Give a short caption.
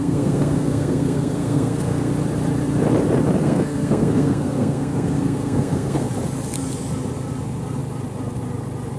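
Motorcycle engine running steadily at cruising speed, heard from on the moving bike with wind and road rumble.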